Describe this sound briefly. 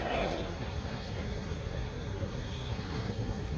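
Jet engines of Kawasaki T-4 jet trainers running on the ground as the aircraft taxi: a loud, continuous rushing noise.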